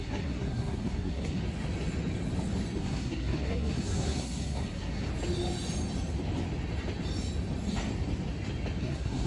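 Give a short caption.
Empty covered hopper cars of a freight train rolling steadily past: a continuous rumble of steel wheels on rail, with clicks over rail joints and a few brief high wheel squeals.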